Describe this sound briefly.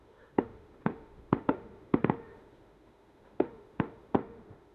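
Aerial fireworks shells bursting.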